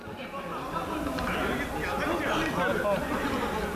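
Indistinct voices of several men talking and calling out at a distance, over a low steady background noise.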